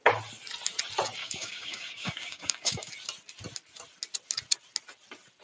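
Hand-held whiteboard eraser rubbing across a whiteboard, wiping off marker writing: a scratchy hiss of wiping strokes strongest in the first half, with many short sharp ticks throughout.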